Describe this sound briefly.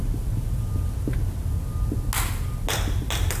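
Dry-erase marker on a whiteboard: a faint thin squeak.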